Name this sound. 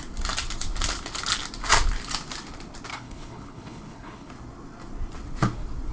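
card pack wrapper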